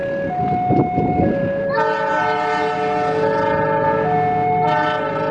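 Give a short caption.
Railway level-crossing warning alarm sounding a steady two-tone alternating signal, while an approaching diesel passenger train rumbles on the track.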